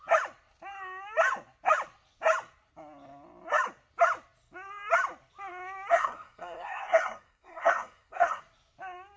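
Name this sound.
dog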